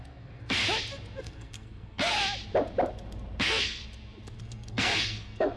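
An aerosol spray can hisses in four short bursts about a second and a half apart, sprayed at a man's raised armpits. Each burst is followed by brief vocal noises.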